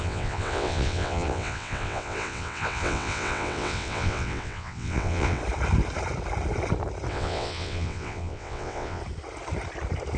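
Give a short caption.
Wind buffeting the microphone over small waves lapping at a lakeshore, a steady rushing noise with a low rumble, while a person wades into the shallow water.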